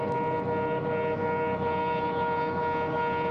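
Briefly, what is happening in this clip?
Polaris snowmobile's two-stroke engine running at a steady high pitch as the sled skims across open water.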